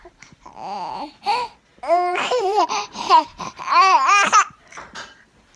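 Young baby cooing and babbling in a run of high, wavering vocal sounds, laugh-like at the loudest, from about half a second in until nearly four and a half seconds in.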